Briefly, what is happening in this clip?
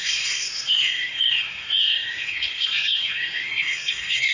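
Several songbirds singing at once, a dense chorus of overlapping chirps, whistles and warbles. It starts abruptly just after the opening moment.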